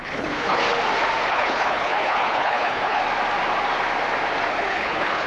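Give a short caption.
Congregation applauding.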